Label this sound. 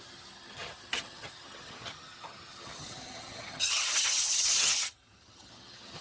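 air blow gun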